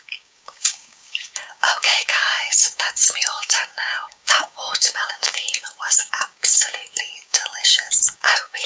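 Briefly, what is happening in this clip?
A woman whispering close to the microphone.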